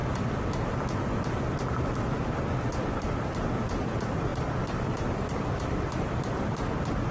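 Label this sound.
ticking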